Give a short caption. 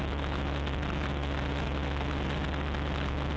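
Motorcycle engine running steadily at cruising speed, very loud, with wind rushing over the microphone.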